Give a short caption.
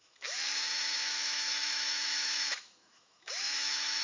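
Electric drill boring a small hole in a plastic car air-vent slat, run in three bursts.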